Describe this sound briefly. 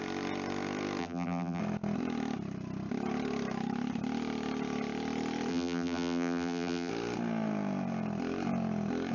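Honda 50 mini trail bike's small four-stroke single-cylinder engine running under way, its note rising and falling as the throttle is opened and eased off. There are brief drops a few times along the way.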